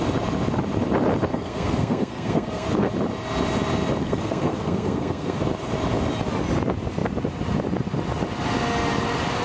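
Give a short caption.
Truck engine running steadily to drive the digger derrick's hydraulics, with a faint steady hydraulic whine over it as the boom is worked.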